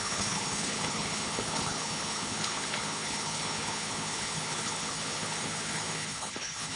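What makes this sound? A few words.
motor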